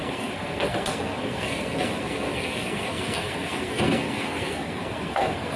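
Chalkboard duster rubbing across the board as the chalk drawing is wiped off: a soft scuffing with a few light knocks, the loudest about four seconds in.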